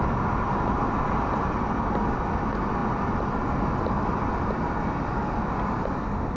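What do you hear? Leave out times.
Steady engine and road noise inside a moving car's cabin, as picked up by a dashboard camera.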